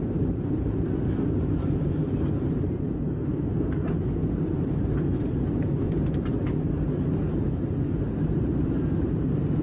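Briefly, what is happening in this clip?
Steady low-pitched roar of an airliner cabin in flight during the descent for landing: jet engine and airflow noise at an even level throughout.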